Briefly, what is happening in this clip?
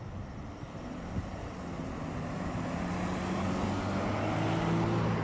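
Road traffic with steady tyre and engine noise.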